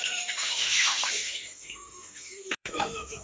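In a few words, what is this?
water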